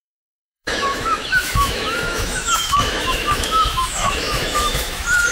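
Silent for about the first second, then forest birdsong: many short repeated chirps and quick, high, sweeping notes from several small birds, over a few faint knocks.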